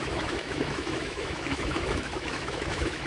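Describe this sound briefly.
Water lapping and gurgling along the hull of a small electric boat moving slowly over a choppy lake.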